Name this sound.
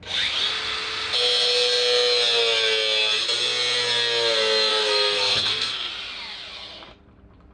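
angle grinder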